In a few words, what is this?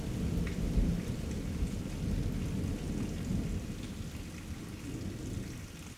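thunder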